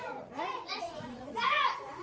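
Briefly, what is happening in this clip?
A group of children chattering and calling out over one another.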